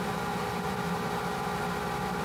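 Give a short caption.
Steady mechanical hum over a hiss, with several steady tones held unchanged throughout.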